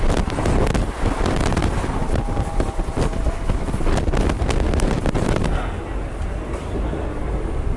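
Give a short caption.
Indian Railways passenger train running, heard from inside the coach: a dense, continuous clatter and rattle of wheels on the rails with rushing noise.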